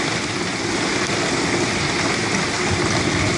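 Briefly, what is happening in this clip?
Rainwater from the gutters pouring through PVC inlet pipes into stacked IBC tote rain barrels: a steady rush of running water, with rain falling around it.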